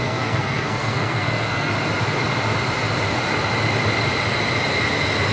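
German regional (Regio) train running past close by: a steady rumble of wheels on rail with a thin, steady high whine above it.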